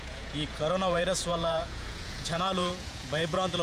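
A man talking into a handheld microphone, with a steady low rumble underneath, like a vehicle engine running.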